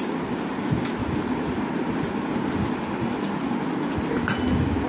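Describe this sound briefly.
Hand squishing and mixing rice with dal on a steel plate, with many small wet clicks of eating, over a steady low background hum.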